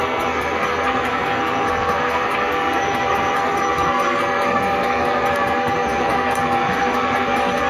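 Milling machine running steadily: a constant mechanical hum with several steady tones and no change in speed.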